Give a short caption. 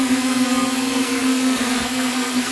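Small quadcopter's motors and propellers hovering with a steady buzzing whine.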